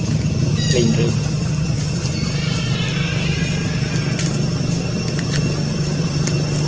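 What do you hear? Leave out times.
A steady low mechanical hum, with faint distant voices and a few soft clicks.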